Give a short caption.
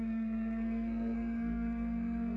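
50cc two-stroke racing scooter engine (MBK Mach G prototype) at full throttle around a track. It holds a high, steady note on the straights and drops in pitch several times as it slows for corners, rising again on the way out.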